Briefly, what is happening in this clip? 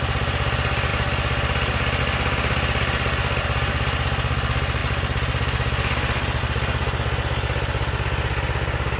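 The sawmill's 15.8 Predator single-cylinder gasoline engine idling steadily, with no change in speed.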